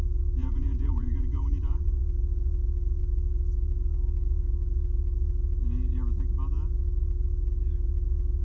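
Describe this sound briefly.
Steady low rumble of a car idling, with a constant hum over it and indistinct voices coming through now and then.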